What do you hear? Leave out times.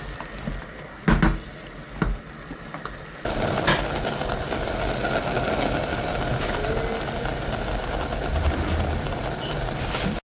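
Food sizzling in a pan, a steady hiss with occasional clicks and knocks of utensils.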